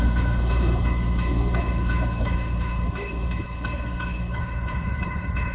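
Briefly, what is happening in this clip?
Freight cars rolling past, their wheels clacking and banging over the railroad diamond crossing.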